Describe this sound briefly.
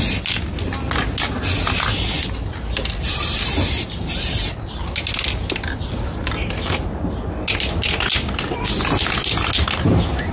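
Aerosol spray-paint can hissing in repeated bursts of varying length, stopping and starting between passes.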